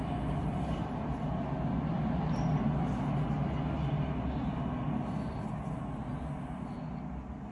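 Steady low background rumble that slowly fades toward the end.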